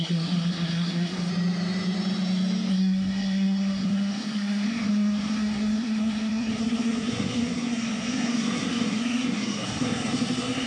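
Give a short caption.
Blue Angels fighter jets' turbine engines starting on the flight line: a steady jet whine with high whistling tones slowly rising in pitch.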